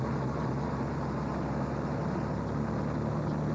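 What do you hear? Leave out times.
Race truck's engine running at low speed, heard from inside the cab.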